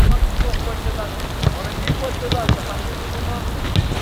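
Footballs being struck on a grass training pitch: a few sharp, short thuds, the loudest near the end, over faint distant voices. Wind rumbles on the microphone at the start.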